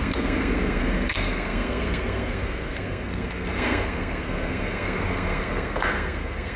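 Small metal parts of a Bosch diesel injection pump clicking and tapping as they are handled and taken out during disassembly, with a sharp click about a second in and another about five and a half seconds in, over a steady low hum.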